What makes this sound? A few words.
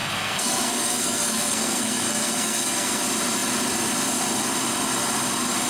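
tractor engine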